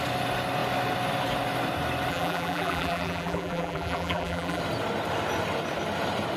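Dump truck's engine running steadily as the hydraulic hoist tips the loaded bed and the soil slides out, with a steady whine over it that stops about two and a half seconds in.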